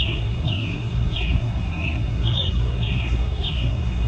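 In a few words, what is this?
bird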